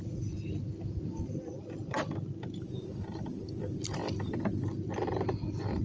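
Wet squelching and small splashes of a hand kneading a clump of green moss bait in a basin of water, with scattered small clicks and one sharp click about two seconds in, over a steady low rumble.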